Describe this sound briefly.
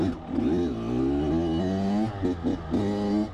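Kawasaki KX100's single-cylinder two-stroke engine revving up and down as the throttle is worked.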